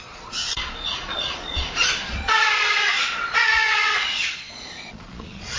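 Parrots squawking: a short rising call at the start, then several loud, harsh calls, the two longest lasting most of a second each around the middle.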